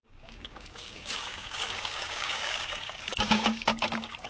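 Water trickling into a plastic basin of potatoes for about two seconds, then splashing and sloshing as hands rub the potatoes clean in the water.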